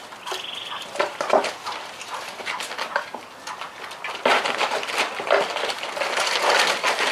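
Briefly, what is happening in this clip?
Five-week-old Tervuren puppies barking and yapping in play.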